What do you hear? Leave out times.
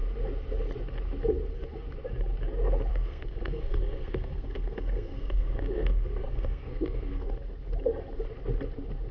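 Choppy harbour water slapping and sloshing against a small boat's hull over a steady low rumble, with a few sharper knocks and splashes at irregular moments.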